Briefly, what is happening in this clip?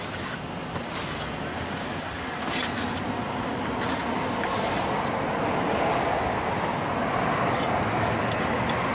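Steel mortar striker scraping and rubbing along fresh mortar joints in brick, a run of short strokes as the joints are struck smooth.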